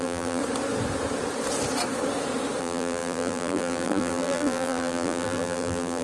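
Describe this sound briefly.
Honey bees buzzing around an open wooden hive, a steady low hum, with a few brief knocks.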